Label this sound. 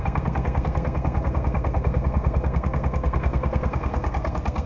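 boat engine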